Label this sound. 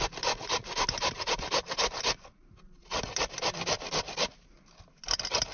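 grater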